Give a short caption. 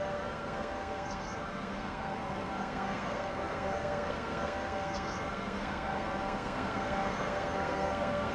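Steady mechanical hum of a large ship's engines and machinery, with several level tones in it, slowly growing louder.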